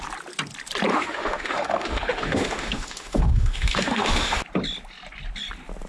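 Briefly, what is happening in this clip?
Canoe paddle strokes: the blade dipping and pulling through lake water.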